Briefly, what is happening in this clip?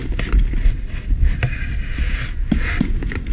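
Fireworks display.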